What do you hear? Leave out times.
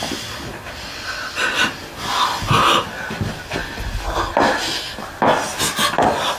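A woman sobbing and gasping for breath in distress.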